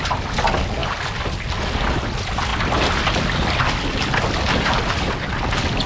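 Wind rumbling on the microphone over sea water splashing and sloshing close by, with irregular small splashes throughout.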